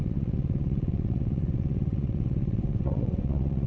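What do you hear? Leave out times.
A machine motor running with a steady, even drone while hydraulic jacks lift a heavy load.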